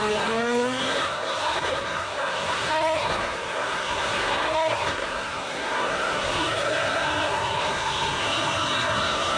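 Lamborghini Murcielago R-SV GT1's 6.5-litre V12 under hard acceleration, heard from inside the cockpit. It climbs in revs and is cut by three quick upshifts, about 1.5, 3.1 and 4.5 seconds in, each a brief crack. After the third upshift it pulls on in a long, slow rise in pitch.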